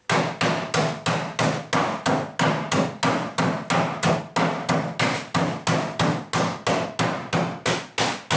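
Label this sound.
meat mallet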